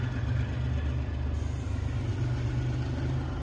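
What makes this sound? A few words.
diesel locomotive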